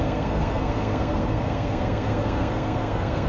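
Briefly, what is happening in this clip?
2023 Honda Monkey's 124 cc air-cooled single-cylinder four-stroke engine running steadily at a cruise, heard from the saddle with wind and road noise.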